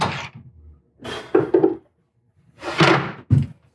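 Heavy six-jaw lathe chuck clunking as it is pulled off the lathe spindle nose and set down on a wooden board on the bed: a few heavy knocks and scrapes of metal.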